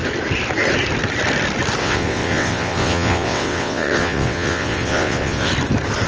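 Pinarello Dogma road bike rolling over wet concrete: steady tyre hiss on the damp surface with wind on the microphone.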